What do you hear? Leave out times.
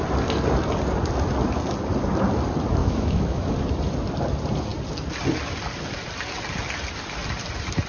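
Heavy rain pouring down in a thunderstorm.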